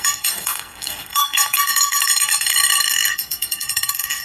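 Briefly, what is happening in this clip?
Clear slime loaded with foam beads and sprinkles being kneaded and stretched by hand, making sticky, irregular clicking and crackling.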